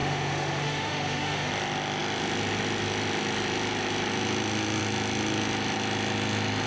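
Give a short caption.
GY6 four-stroke single-cylinder scooter engine running on a test bench just after starting.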